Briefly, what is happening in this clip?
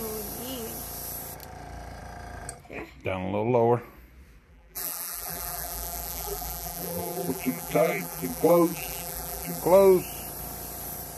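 Airbrush spraying paint through mesh netting onto a wooden lure to lay a scale pattern.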